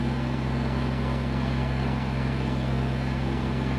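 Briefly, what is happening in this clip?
Kubota BX23S compact tractor's three-cylinder diesel running steadily while its backhoe digs the trench, with a fainter whine coming and going over the engine. The bucket scrapes and crunches through dirt and shale.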